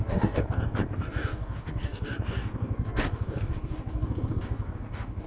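Motorcycle engine running as the bike is ridden, a rapid low pulse with a few scattered sharp knocks and clatter.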